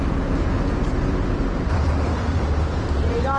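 Steady low rumble of wind on the microphone and sea washing against the rocks, with a faint steady hum that fades out about halfway through.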